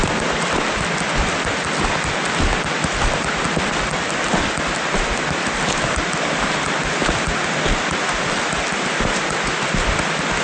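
Footsteps crunching on a gravel and dirt trail: many light, irregular crunches and ticks over a steady hiss.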